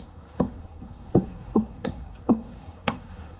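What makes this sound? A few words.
spoon stirring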